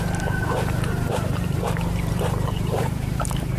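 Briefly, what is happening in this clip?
Close-miked chewing of crunchy chicken feet in spicy salad.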